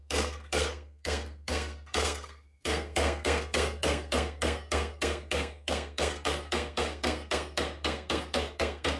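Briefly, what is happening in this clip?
Small hammer peening the steel pins of a knife's bolster against the anvil of a bench vise.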